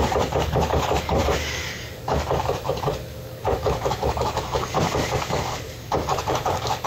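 Paintbrush tapping fresh paint onto a canvas: rapid, faint dabbing taps in runs, broken by short pauses about one and a half and two and a half seconds in.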